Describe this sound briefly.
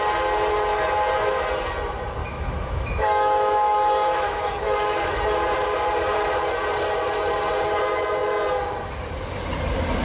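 Horn of the lead Norfolk Southern SD60I diesel locomotive sounding for a grade crossing.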